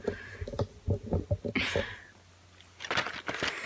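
Light, irregular taps and clicks of small fingers on a cardboard advent calendar, with a brief soft rustle about two seconds in.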